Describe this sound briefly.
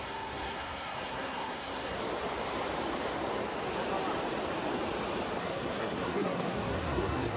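River water rushing steadily over the rapids below a bridge.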